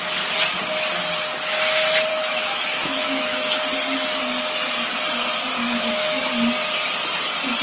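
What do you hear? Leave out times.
Vacuum cleaner running steadily: a constant airy hiss with a steady motor whine, surging briefly a few times.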